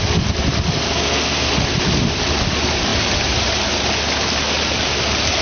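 Steady rushing hiss of water falling into a garden pond from a small waterfall.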